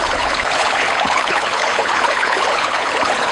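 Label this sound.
brook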